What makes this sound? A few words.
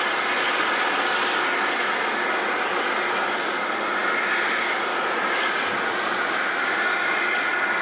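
jet engine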